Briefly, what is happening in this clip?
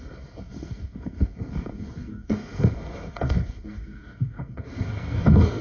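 Clothes rustling and soft knocks as folded jeans are pressed into a wooden dresser drawer.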